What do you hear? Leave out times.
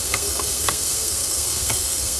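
Cubes of stew beef sizzling as they brown in hot oil in a frying pan: a steady high hiss with scattered sharp clicks and taps while a slotted spatula turns the pieces.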